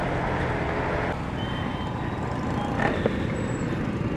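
Motorcycle engine running while riding in city traffic, with road noise and surrounding vehicles. The sound changes abruptly about a second in.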